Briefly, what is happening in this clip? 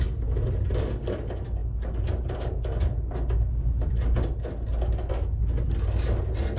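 Irregular metallic clicks and clanks from hand work on a steel log bunk and its chain on a flatbed trailer, over a steady low engine rumble.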